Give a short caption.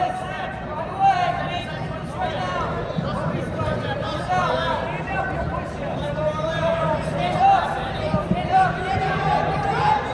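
Wrestling shoes squeaking and bodies thudding on a rubber wrestling mat during a live bout, with voices calling out around the mat.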